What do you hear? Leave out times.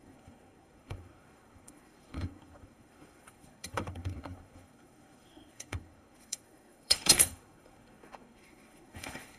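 Scattered knocks, clicks and scrapes of slip-joint pliers and hands on the plastic drain fittings of a garbage disposal's discharge elbow.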